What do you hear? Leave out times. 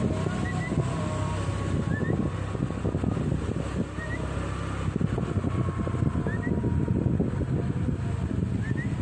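Motor scooter running while being ridden slowly, its engine pitch wandering up and down with the throttle, with wind rushing past the microphone.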